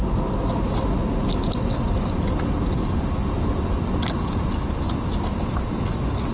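Red fox eating from a plate, heard as a few faint clicks and taps of chewing over a steady low background hiss.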